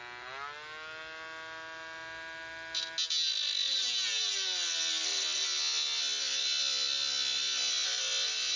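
Dremel rotary tool with a cut-off disc spinning up to a steady whine. About three seconds in, the disc bites into a metal post and a harsh grinding hiss joins as the motor's pitch sags under load. It stops suddenly near the end.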